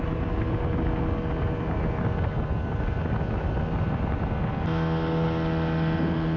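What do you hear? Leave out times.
Inflatable boat's outboard motor running steadily at speed, with wind buffeting the microphone.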